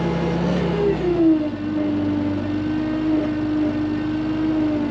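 Engine running steadily, then revving up to a higher speed about a second in and holding there.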